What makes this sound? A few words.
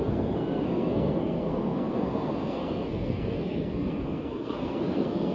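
surf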